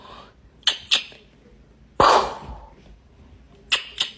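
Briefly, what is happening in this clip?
Mock gunshots aimed at a kitten playing dead: a quick pair of sharp clicks.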